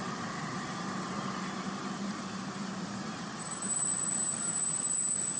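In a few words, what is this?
drone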